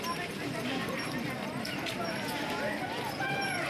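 Crowd chatter: many people's voices overlapping at once, with no single voice standing out.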